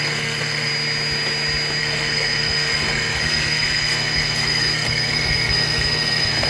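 Anet A3 3D printer's cooling fans running steadily while the printer sits heated, a continuous whirr with a faint high whine through it; no motors are moving.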